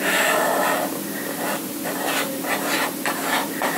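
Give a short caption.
Felt-tip marker drawing on paper on a clipboard: faint, scratchy pen strokes, several in a row.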